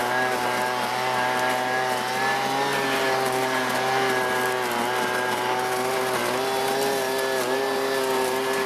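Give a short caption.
Husqvarna 125BV two-stroke blower-vacuum engine running steadily in vacuum mode, its intake tube sucking up dry chestnut leaves.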